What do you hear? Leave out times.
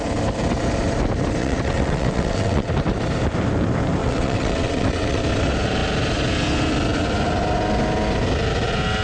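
Two-stroke Derbi Senda moped with a Stage6 88cc kit running on the road, with wind rushing over the microphone.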